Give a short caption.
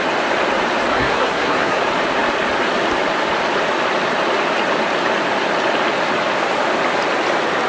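Shallow stream running over a gravel bed: a steady, even rush of flowing water, with a few faint clicks.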